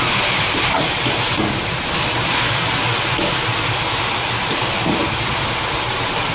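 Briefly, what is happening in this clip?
Grated carrot, beetroot and peas sizzling in hot oil in an aluminium kadai, a steady hiss.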